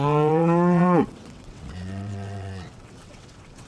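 Cattle mooing: one loud moo lasting just over a second, then a quieter moo a moment later.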